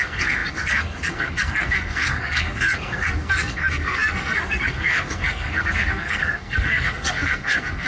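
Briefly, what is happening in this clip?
A large flock of barnacle geese calling, many short calls overlapping in a constant chatter.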